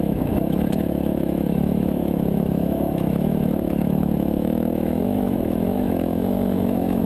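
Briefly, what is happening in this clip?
Off-road racing motorcycle's engine, heard from a camera mounted on the bike, running hard at speed with the revs rising and falling over and over.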